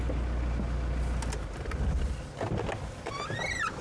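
A car engine idling with a low hum is switched off about one and a half seconds in. Then come a few sharp clicks and a short squeaky creak near the end as the driver's door is unlatched and opened.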